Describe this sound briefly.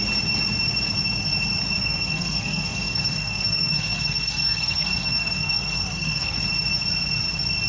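Steady outdoor ambience: a constant high-pitched whine that never changes, over a low rumble.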